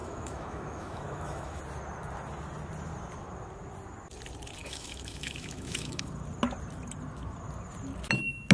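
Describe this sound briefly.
A cleaver chopping lemongrass stalks on a round wooden chopping block.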